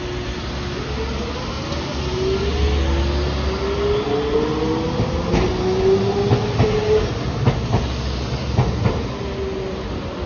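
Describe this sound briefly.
A Hiroshima Electric Railway streetcar pulls away over street track.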